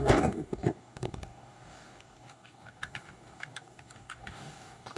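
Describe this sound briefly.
Irregular clicking and clattering of things being handled at a desk.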